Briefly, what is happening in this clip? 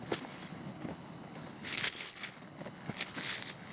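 A dog biting and tearing at a wooden stump, the wood crunching and splintering in a series of bursts.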